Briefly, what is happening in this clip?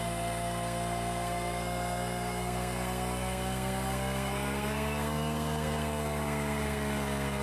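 Combat robot's spinning weapon running up.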